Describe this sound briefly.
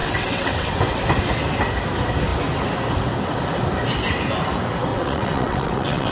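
Izuhakone Railway 3000-series electric train pulling out of the station.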